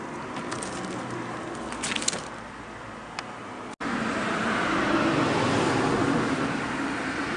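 A car passing on the road: a broad noise that swells just after a sudden break about halfway through and slowly fades toward the end. Before it, a steady traffic background with a few light clicks.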